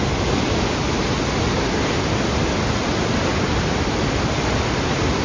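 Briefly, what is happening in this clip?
Heavy flow of river water pouring through an open check-dam gate, a steady rush of churning whitewater.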